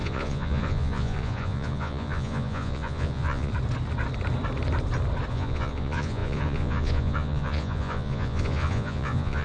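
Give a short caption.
Steady low wind and tyre rumble from a mountain bike riding a dirt trail, with a rapid string of short sounds from a dog running alongside.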